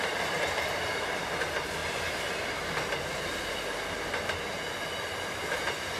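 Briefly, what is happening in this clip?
Freight train's double-stacked container and car-carrier wagons rolling past: steel wheels on the rails making a steady loud rumble and clatter.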